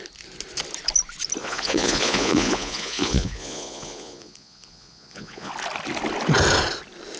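Water splashing and sloshing in irregular bursts, with a louder rush near the end.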